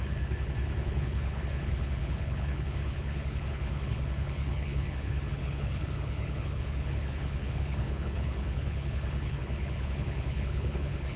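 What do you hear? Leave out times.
Helicopter in flight heard from inside the cabin: a loud, steady engine and rotor drone.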